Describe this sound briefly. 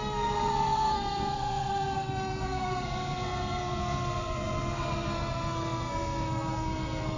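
Fire-truck sirens, several overlapping. Each is wound up again and again in quick rises and falls away slowly in long downward glides, over the low rumble of the trucks' engines.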